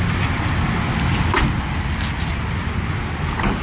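Car doors of a Kia Picanto being shut: a loud thud about one and a half seconds in and a lighter one about two seconds later, over a steady low background rumble.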